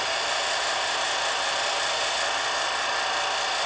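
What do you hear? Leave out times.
Film projector running: a steady mechanical whirr with hiss.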